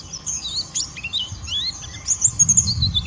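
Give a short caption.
A white-eye (pleci) giving its harsh, rapid 'ngeriwik' twitter, a dense stream of high, quick down-sweeping notes.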